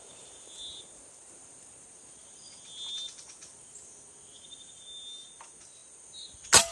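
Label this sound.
gunshot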